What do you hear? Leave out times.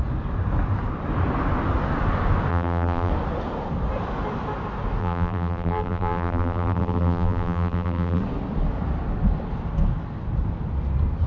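Wind rumbling on the microphone during a bicycle ride, over the sound of city traffic.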